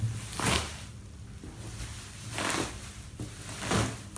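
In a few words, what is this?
bubble wrap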